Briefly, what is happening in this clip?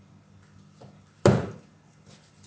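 A metal spoon clicking and knocking against a plastic tray and a glass: a couple of light clicks.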